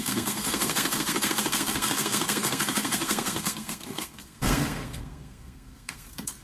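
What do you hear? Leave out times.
Old-style black domestic sewing machine stitching in two runs: a steady, moderate run of stitches.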